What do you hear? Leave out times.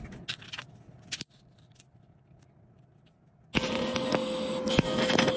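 Small pieces of sheet steel clinking and scraping against a steel table as they are handled.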